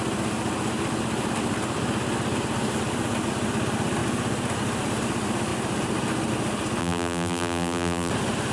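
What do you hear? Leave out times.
Rice thresher's engine running at a steady speed, an even drone that holds without change.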